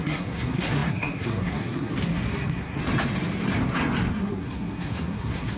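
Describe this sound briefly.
Freight train wagons rolling past on the rails: a steady low rumble with the rhythmic clatter and clicks of the wheels over the rail joints, as the last covered boxcar goes by.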